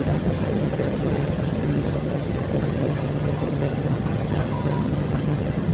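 Pak Business Express passenger train running along the track: a steady rumble of wheels on rail, with a single short knock about five and a half seconds in.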